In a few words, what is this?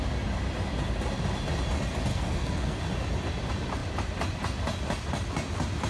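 freight train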